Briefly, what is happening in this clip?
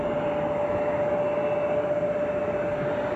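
Jet airliner's engines running loud and steady.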